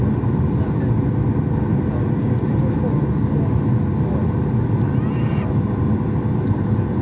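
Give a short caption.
Steady airliner cabin noise during the descent to land: engine and airflow noise heard from inside the cabin, even and unchanging, with a steady low hum running through it.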